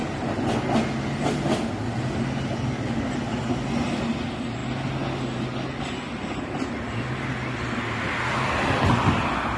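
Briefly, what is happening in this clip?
Narrow-gauge diesel locomotive running past with its wagons.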